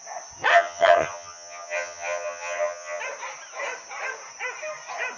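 Hunting dogs barking and yelping on a boar hunt: two sharp loud barks about a second in, then a rapid, unbroken run of yelps from the pack.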